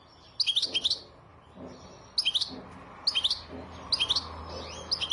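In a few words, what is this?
goldfinch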